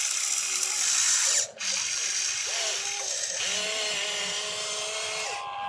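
Geared electric motors of a radio-controlled toy excavator whining as the boom, arm and bucket move. The pitch rises and falls as each motor speeds up and slows, over a steady buzzing grind of the gears.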